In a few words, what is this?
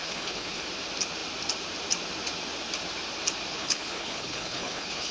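eating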